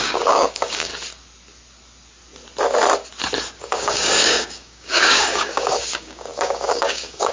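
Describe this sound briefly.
Handling noise from a small die-cast Matchbox toy helicopter being turned and moved by hand on a wooden surface: irregular scrapes and rustles with a few light clicks.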